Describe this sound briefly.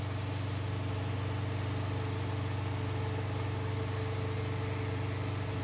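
Ford 1.6-litre four-cylinder engine with a Holley Sniper EFI throttle body idling steadily.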